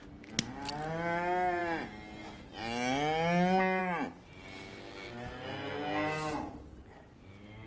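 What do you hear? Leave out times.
A cow mooing in four long calls, the first two the loudest: a mother calling anxiously while her newborn calf is ear-tagged beside her. A sharp click comes just before the first call.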